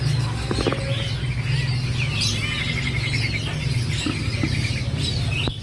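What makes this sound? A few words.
songbirds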